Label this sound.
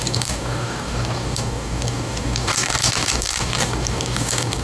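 candy wrapper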